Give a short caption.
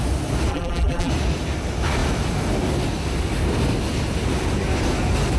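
Category 5 hurricane wind blowing against the building, heard from inside as a loud, steady rush.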